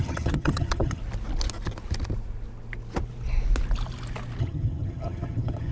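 Wind-driven chop rumbling against a fishing boat's hull, with scattered light clicks and knocks of rod and tackle being handled in the boat.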